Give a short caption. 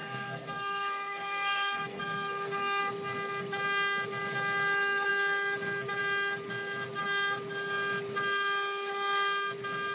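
CNC router spindle running with a steady high whine while its engraving bit cuts a relief into a board, with uneven cutting noise beneath the whine.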